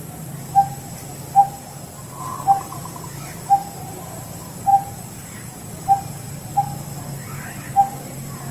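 A bird calling: a single short hollow hoot, repeated steadily about once a second, eight times.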